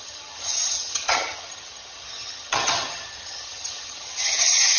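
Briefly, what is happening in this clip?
Kitchen handling sounds on a stone countertop.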